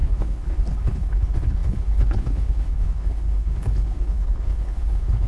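Computer keyboard being typed on, irregular key clicks, over a steady low hum.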